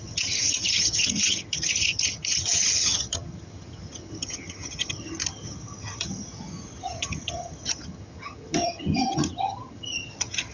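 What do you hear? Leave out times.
Thin plastic wrapping crinkling and tearing in several bursts.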